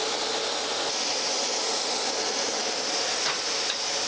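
Surface grinder's wheel running and taking light spark-out passes across a straight edge, a steady hiss. The cut is almost finished: only a few light sparks are left, the sign that the surface is nearly flat.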